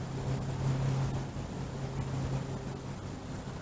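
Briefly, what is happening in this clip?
A motor running steadily, a low even hum, with wind rumbling on the microphone.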